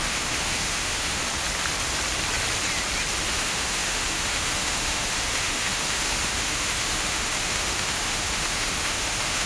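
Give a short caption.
Water splashing steadily in a fountain, an even rushing sound with no change.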